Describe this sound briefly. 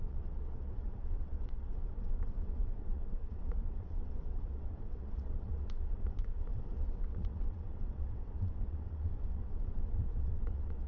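Steady low rumble of a car driving on a wet road, heard from inside the cabin, with scattered faint light taps of rain on the glass.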